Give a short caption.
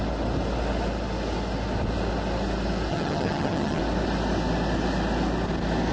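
Manitou telehandler's diesel engine running steadily under work.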